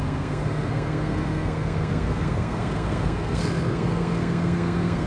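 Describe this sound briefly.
Stage 2 tuned VW Polo 1.2 TSI's turbocharged four-cylinder petrol engine, heard from inside the cabin, accelerating hard from a standstill. The engine note climbs.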